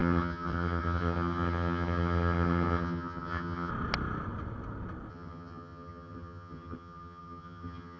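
Bajaj Pulsar 220 single-cylinder engine running as the motorcycle rides a rough dirt track, with a single sharp click about four seconds in. The engine sound gets quieter over the second half as the bike slows down.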